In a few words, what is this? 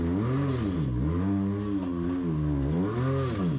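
UTV engine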